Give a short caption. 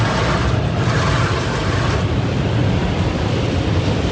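Automatic tunnel car wash heard from inside the car's cabin: water spraying against the windshield and body over a steady low rumble of the wash machinery.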